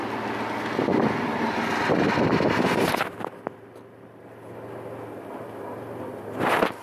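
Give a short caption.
A motor vehicle runs along a rough road with a steady engine and road noise, broken by frequent irregular knocks and rattles.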